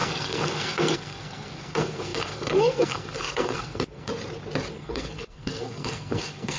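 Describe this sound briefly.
A spatula stirring and scraping in a metal pan, with scattered clicks and knocks, as onions and cashews fry and sizzle in oil.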